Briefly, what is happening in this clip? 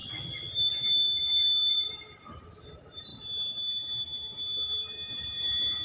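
Goods train of freight wagons rolling slowly past, its wheels squealing in long, high-pitched tones that come and go over the rumble of the wagons.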